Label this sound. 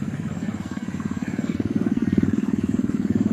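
engine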